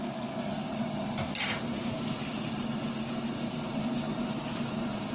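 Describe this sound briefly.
Electric kettle heating water, a steady hiss with a low hum.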